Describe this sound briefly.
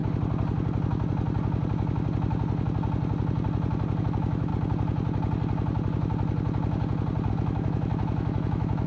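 Engine-driven sawmill circular saw ripping a long timber beam: a steady engine drone under the rasp of the blade cutting through wood.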